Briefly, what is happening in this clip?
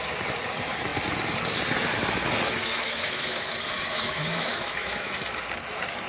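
HO-scale model trams (vintage Hamo and Mehano) running on metal track: a steady whir of small electric motors and rattle of wheels.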